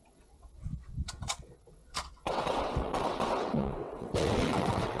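Rustling and handling noise from a shooter getting down prone behind an AR-15-style carbine on a wooden bench. Several sharp cracks and clicks are spread through it.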